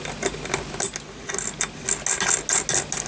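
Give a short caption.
Light clicks and small metallic clinks from a hand handling a small model engine's metal parts.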